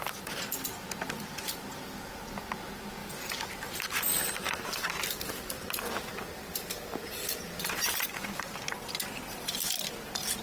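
Clicking and jangling of clothes hangers knocking and sliding along metal clothing racks, with the rattle of a wire shopping cart, in irregular sharp clicks.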